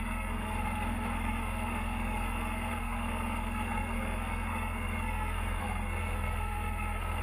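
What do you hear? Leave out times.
Motorcycle engine running at a steady cruise, with the wind noise of riding at speed. The engine note holds even the whole time, with no gear changes or revving.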